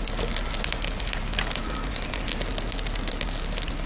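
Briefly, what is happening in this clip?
Small campfire of dead pine and hazel twigs over birch bark crackling as it catches.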